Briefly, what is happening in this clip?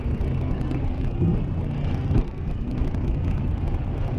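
Boat engine humming steadily on the open sea, mixed with wind and water hiss.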